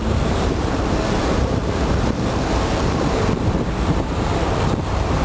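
Hitachi Zaxis 250 LCN excavator working demolition rubble: its diesel engine and hydraulics running steadily and loudly, with a few faint knocks. The sound cuts in suddenly a moment in.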